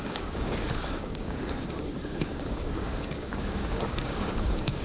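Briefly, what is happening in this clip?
Mountain bike rolling fast down a dirt trail: wind rushing over the microphone and tyres rumbling on the dirt, with scattered clicks and rattles from the bike all the way through.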